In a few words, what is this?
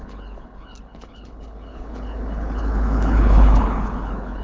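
traffic and birds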